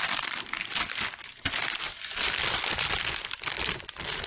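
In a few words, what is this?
parchment paper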